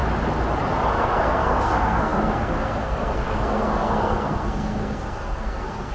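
Steady road noise of a moving car, a low rumble with a faint hum, easing slightly near the end.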